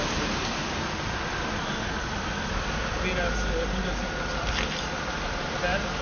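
Steady background road traffic: a continuous rumble and hiss, with a faint passing-vehicle tone in the middle.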